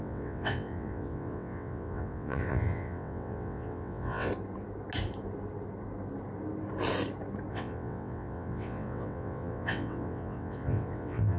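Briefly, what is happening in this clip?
Someone eating instant noodles from a ceramic bowl with a metal fork: chewing and slurping, with scattered sharp clicks and taps of the fork against the bowl.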